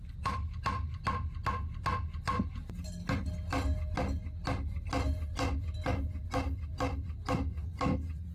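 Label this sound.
knife chopping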